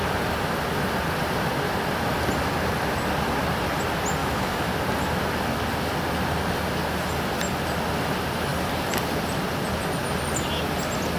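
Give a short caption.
Steady outdoor background noise.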